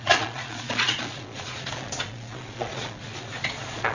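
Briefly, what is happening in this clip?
Cardboard packaging being handled: an inner box slid out of its outer sleeve and its lid opened, a series of short scrapes, rubs and light knocks.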